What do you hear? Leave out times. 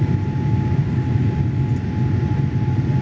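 Cabin noise inside a Boeing 787 Dreamliner climbing after takeoff: the steady, loud roar of the engines and airflow, with one constant tone held above it.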